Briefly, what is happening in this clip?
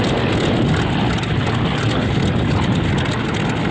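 Grumman F7F Tigercat's twin Pratt & Whitney R-2800 radial engines running steadily at low power as the aircraft taxis, a constant drone with no change in pitch.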